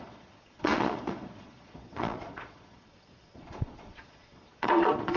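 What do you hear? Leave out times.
A series of irregular knocks and clunks, like hard objects being handled and set down, about six in all.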